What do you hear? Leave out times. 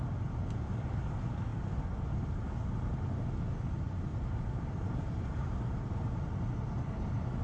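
BMW 535d's 3.0-litre twin-turbo straight-six diesel with a straight-piped exhaust, heard from inside the cabin while cruising at a steady speed. It makes a steady low rumble mixed with road noise, with no revving up or down.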